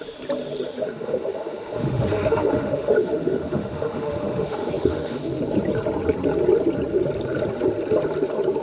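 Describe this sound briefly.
Scuba divers breathing underwater through demand regulators: short high hisses on each inhalation and long stretches of bubbling as air is exhaled.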